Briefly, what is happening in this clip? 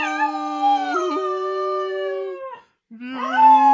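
Cocker spaniel howling in long drawn-out notes: a short one.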